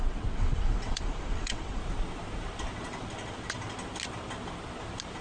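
Computer mouse button clicking six times in short, sharp clicks, some in pairs about half a second apart, over a low background rumble that drops away about two and a half seconds in.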